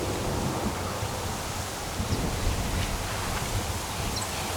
Soundscapes > Nature
countryside-day-breeze and birds 2
ambiance recorded in a farm near a route. Very few vehicles passing by.